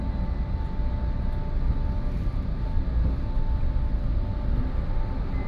三民區, Kaoshiung City - KMRT
from Aozihdi station to Kaohsiung Main Station
Kaohsiung City, Taiwan, 13 May